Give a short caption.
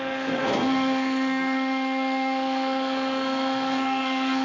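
NC XY log swing charger for a veneer lathe running, its drives giving a steady whining hum.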